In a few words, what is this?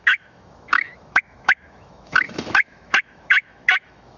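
turkey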